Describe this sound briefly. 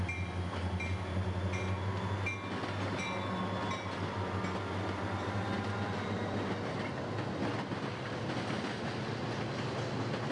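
Florida East Coast Railway freight train.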